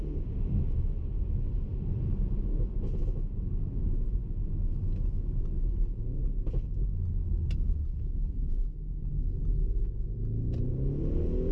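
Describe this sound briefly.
Audi RS6's 4.0-litre twin-turbo V8 under hard acceleration, its note climbing in pitch and stepping through the gear changes.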